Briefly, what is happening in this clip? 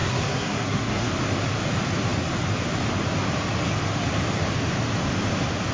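Artificial whitewater rapids rushing: a loud, steady roar of churning water with no breaks.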